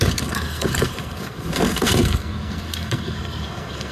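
Luggage being handled in an open car trunk: a few light knocks, then a loud scraping slide about two seconds in as a suitcase goes in, and two sharp clicks near the three-second mark.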